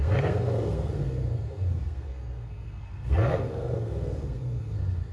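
2011 Chevrolet Camaro SS 6.2-litre V8 through a true dual exhaust with Flowmaster Hushpower axle-back mufflers and the mid resonator removed. It is revved twice from idle, about three seconds apart, and each blip falls back to idle.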